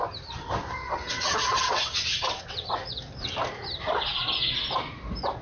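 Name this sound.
chicken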